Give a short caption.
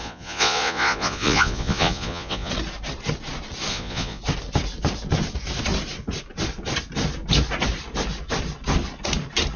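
Large cardboard shipping boxes being handled and slid apart: irregular rubbing and scraping of cardboard on cardboard.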